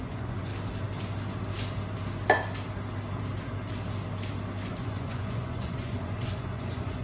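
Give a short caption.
Metal slotted spoon scooping cooked white rice out of a nonstick pot into a serving dish, clinking against the pot and dish now and then.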